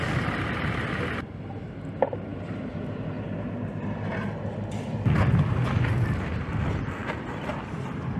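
Road construction site sounds: a steady machine noise that cuts off about a second in, then a sharp knock and scattered scraping and knocking of stone slabs and shovels, with a low vehicle rumble from about halfway through.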